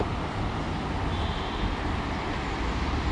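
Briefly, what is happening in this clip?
Steady rushing of a muddy river running fast over rocky shallows, with a low rumble underneath.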